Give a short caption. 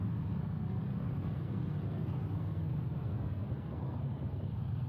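Engines of a Honda PCX 150 scooter and the many motorcycles packed around it running at low revs, a steady low hum as the traffic crawls at walking pace.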